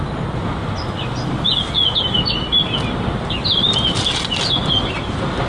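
A small bird chirping in two quick runs of short, high notes, the first starting about one and a half seconds in and the second near the middle, over a steady low background hiss.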